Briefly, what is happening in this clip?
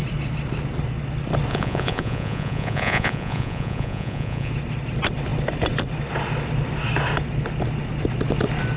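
A steady low engine rumble.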